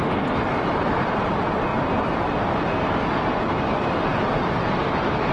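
Twin jet engines of a Turkish Airlines Airbus A320-family airliner at takeoff thrust as it climbs out overhead: a steady rushing noise with a faint high whine.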